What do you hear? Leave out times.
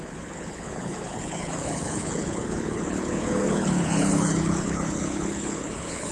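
Traffic on a wet city road.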